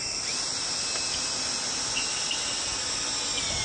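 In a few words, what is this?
insects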